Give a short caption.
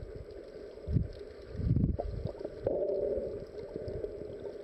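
Underwater sound picked up by a submerged camera.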